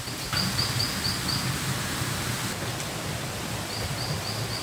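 Forest ambience: a steady hiss with a high, evenly pulsed chirping call, about five chirps a second, heard twice: about half a second in and again near the end.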